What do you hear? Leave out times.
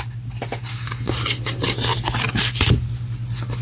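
Baseball cards handled with scattered short clicks.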